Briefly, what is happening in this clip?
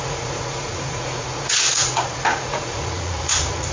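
Wood chisel struck with a hammer, chopping into a plywood drawer front to cut the recess for a drawer lock.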